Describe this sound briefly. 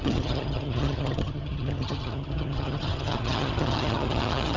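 Steady rumble of vehicle and road noise, dense and unbroken.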